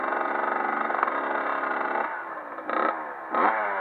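Kawasaki KX dirt bike engine running steadily at low revs, then two quick throttle blips about three and three and a half seconds in, the revs jumping up and falling away each time.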